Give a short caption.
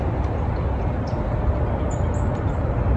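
Outdoor field ambience.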